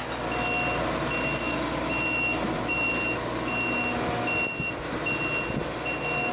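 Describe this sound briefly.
Claas Tucano combine harvester's engine running with its reversing alarm beeping steadily, one high tone on and off at an even pace.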